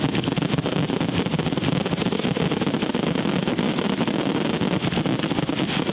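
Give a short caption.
Ground fireworks going off at close range: fountains and rapid-firing cakes making a loud, dense, unbroken roar full of fine crackling, with no single big bang standing out.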